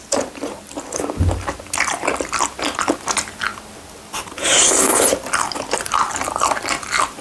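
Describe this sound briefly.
Close-miked chewing of grilled chicken heart skewers in teriyaki sauce and mayonnaise.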